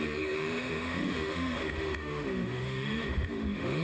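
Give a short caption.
Engine of a dirt-track race machine heard onboard at full race pace.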